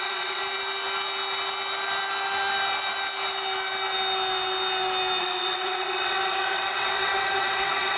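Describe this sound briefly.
Electric wood router swung on a trammel, cutting a curved groove through wood: a loud, steady whine from the motor over the noise of the bit cutting the wood.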